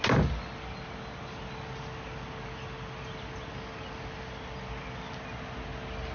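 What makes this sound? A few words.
door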